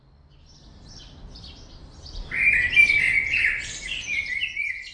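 Birds chirping and singing, sparse at first and then much louder and busier from about two and a half seconds in, cutting off suddenly near the end.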